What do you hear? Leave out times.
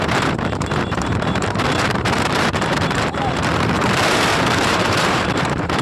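Loud, steady rush of wind buffeting the microphone while moving at racing speed beside a galloping horse and cart, with no clear hoofbeats standing out.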